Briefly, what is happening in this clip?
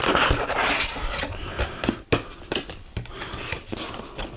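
Cardboard box sleeve being slid off a graphics-card box, with card scraping and rustling against card. A couple of sharp knocks from the box being handled stand out.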